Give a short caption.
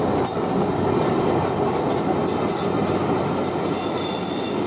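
Venice Simplon-Orient-Express British Pullman coaches rolling past close by: a steady rumble and clatter of wheels on the track.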